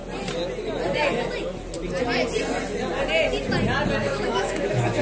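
Several men talking at once, an indistinct chatter of voices in a large, echoing space. A steady low hum or drone comes in near the end.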